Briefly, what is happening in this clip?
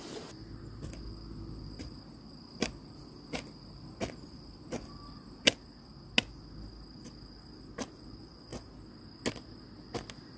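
Steady high-pitched insect trill.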